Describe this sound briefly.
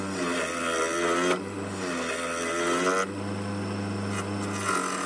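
Wood lathe running with a square cherry blank spinning, a gouge cutting in and out as the blank is roughed toward round; the motor hum holds steady while the cutting noise comes and goes in bursts and the pitch wavers under load.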